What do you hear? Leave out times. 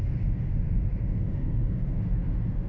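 Steady low rumble of a moving car, road and engine noise.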